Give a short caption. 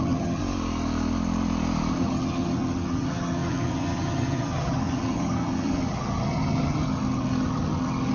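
Dirt bike engine running under load on a trail ride, its pitch rising and falling as the throttle opens and closes.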